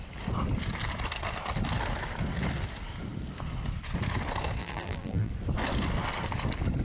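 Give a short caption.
Mountain bike descending a leaf-covered dirt trail: wind buffeting the camera's microphone over the rolling of tyres on leaves and dirt, with the bike rattling and knocking repeatedly over roots and rocks.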